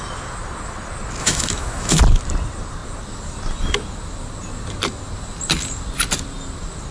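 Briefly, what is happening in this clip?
Outdoor ambience at a bird feeder.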